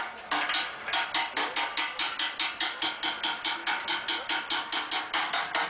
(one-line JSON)
{"title": "Beachfront, Durban, Drumming Street Busker", "date": "2009-01-15 11:49:00", "description": "Drumming on assorted improvised household objects on the street.", "latitude": "-29.85", "longitude": "31.04", "altitude": "12", "timezone": "Africa/Johannesburg"}